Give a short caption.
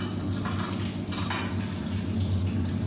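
Kitchen clatter of a steel knife against a ceramic plate.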